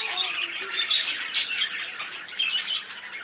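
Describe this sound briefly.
Many birds chirping and squawking in a dense, continuous chatter of quick high calls, with a few lower gliding calls mixed in.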